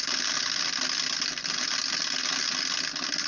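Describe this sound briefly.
Electric automatic dice roller running: its motor whirs while two dice rattle and click rapidly against the clear plastic dome.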